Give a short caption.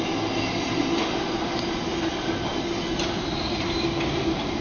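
Container freight wagons passing at speed, with wheels rolling on the rails, a steady whine over the rumble and a few sharp clicks.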